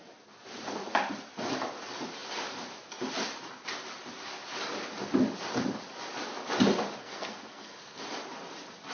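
A fabric rucksack being lifted out of its packaging and handled: irregular rustling, with a few sharp knocks and clicks now and then.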